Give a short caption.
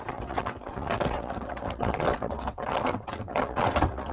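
Clear plastic action-figure packaging tray being handled and worked at: a dense run of irregular clicks and crackles from the stiff plastic.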